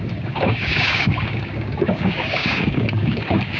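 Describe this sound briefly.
Small wooden fishing boat under way at sea: wind buffeting the microphone and water slapping against the hull, in irregular splashes.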